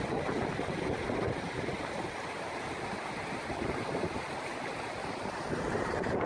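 Muddy flush water rushing out of a concrete box culvert in a steady wash, with wind on the microphone; it gets louder near the end.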